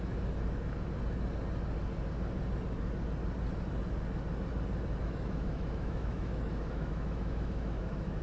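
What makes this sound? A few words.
car engine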